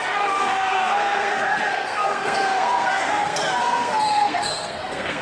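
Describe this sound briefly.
Basketball game in play in a gym: a basketball bouncing on the hardwood court, with many voices from the crowd and benches shouting and talking, echoing in the large hall. The level holds steady throughout.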